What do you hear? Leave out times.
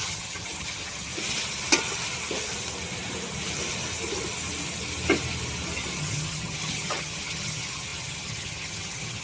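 Mixed vegetables sizzling as they are stir-fried in a metal wok, a steady hiss with a few sharp clicks.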